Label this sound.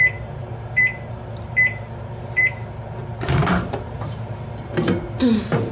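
microwave oven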